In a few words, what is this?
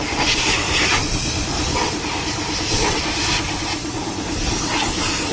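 pressure washer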